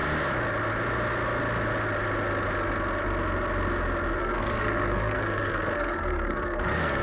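Yamaha 400 dirt bike engine running loud and steady under way, with a short rise in revs just after the start and revving up and down again near the end.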